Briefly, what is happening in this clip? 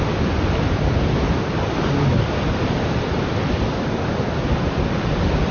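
Steady rush of fast-flowing river water at a dam, an even noise with no let-up.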